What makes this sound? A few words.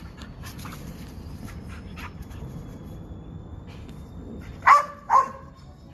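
dog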